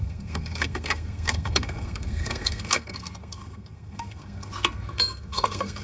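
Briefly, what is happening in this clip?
Irregular metal clicks, taps and scrapes of a screwdriver prying at the parking brake shoe hardware on a Jeep Grand Cherokee ZJ's rear drum-in-hat brake, working a retaining clip loose, over a low steady rumble.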